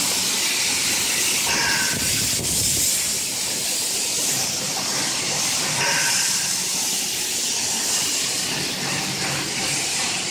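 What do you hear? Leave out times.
Steady, loud factory-floor noise, an even rush of sound with a faint low hum that comes and goes.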